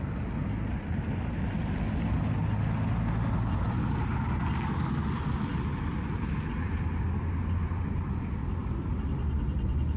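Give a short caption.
Street traffic.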